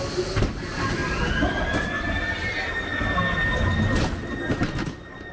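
Ghost-train car rolling along its track, its wheels squealing in long sliding tones over a low rumble, with a few sharp knocks. The sound fades down near the end.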